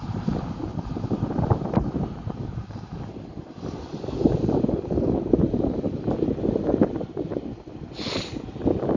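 Tomoba Brussels sprouts harvester working in the field, heard as a low, uneven rumble. A brief hiss cuts in near the end.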